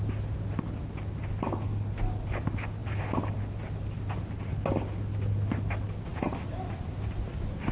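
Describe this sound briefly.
Tennis rally on a clay court.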